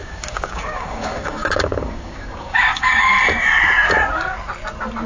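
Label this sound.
rooster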